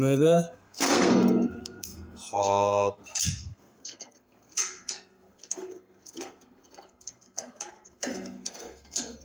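Sheet-metal housing of an electric forage chopper being handled: a brief scrape about half a second in, a sharp knock a little later, then scattered light clicks and taps. The machine is not running.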